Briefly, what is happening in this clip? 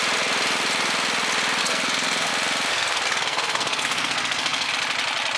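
Ride-on lawn mower's small petrol engine running steadily.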